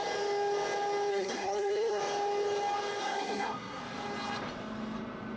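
Sawmill machinery running with a steady, high, multi-toned whine over a noisy bed; the whine drops away about three and a half seconds in, leaving a fainter, lower hum.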